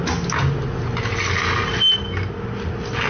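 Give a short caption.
Desoldering work on a circuit board: scattered sharp clicks and metallic clinks from a spring-loaded solder sucker and hand tools against the board, about a dozen spread out.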